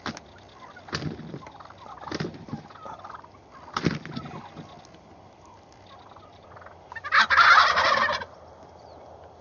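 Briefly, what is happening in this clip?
Wild turkey toms gobbling several times at close range.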